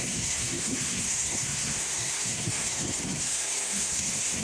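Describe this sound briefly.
LMS Black Five 4-6-0 steam locomotive No. 45379 with a loud steady hiss of escaping steam.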